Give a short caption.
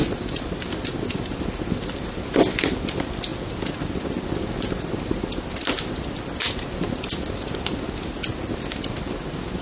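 Fire crackling in a fireplace: a low steady hiss with scattered sharp pops, a few of them much louder.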